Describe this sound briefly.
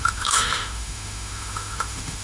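Plastic housing parts of a Nespresso Inissia coffee machine handled and fitted together: faint, scattered small clicks and knocks.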